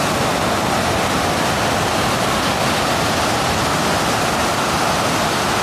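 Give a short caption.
Steady wash of surf breaking on a sandy beach.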